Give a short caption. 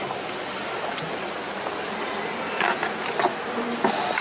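Steady high-pitched insect chorus droning without a break.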